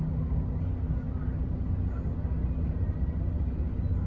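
Mercedes-Benz O405NH city bus's rear-mounted engine and drivetrain running, a steady low rumble heard from inside the passenger cabin. A low hum in the engine note fades out about half a second in.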